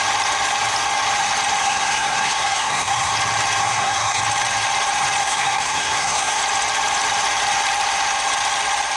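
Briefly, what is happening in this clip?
Small milling machine running with an end mill cutting metal: a steady whine made of several pitches over the grind of the cut.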